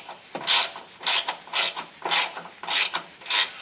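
A screw being turned into a drilled hole by hand with a screwdriver: about seven raspy turning strokes, roughly two a second.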